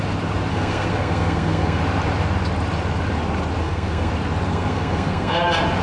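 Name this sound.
engine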